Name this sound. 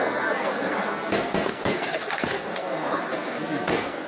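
fireworks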